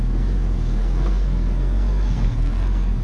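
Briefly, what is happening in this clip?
Toyota Land Cruiser 4x4 driving, a steady low engine drone under wind and rolling noise.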